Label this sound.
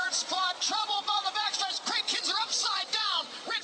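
commentator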